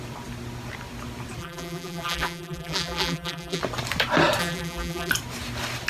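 A plastic water bottle being capped and put down: a few light clicks and crinkles of the plastic bottle and its screw cap, the loudest about four seconds in, over an otherwise near-silent room.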